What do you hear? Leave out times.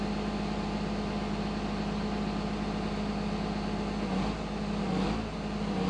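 Engine running steadily to power the hydraulics of a cylinder pressing on an almond shaker's head pin.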